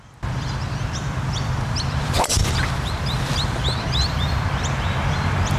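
A golf driver strikes the ball off the tee: one sharp crack about two and a half seconds in. Birds chirp throughout over a steady low rumble.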